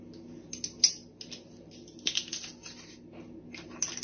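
Metal garlic press crushing garlic cloves: three groups of short, sharp squeezing sounds, the loudest about a second in.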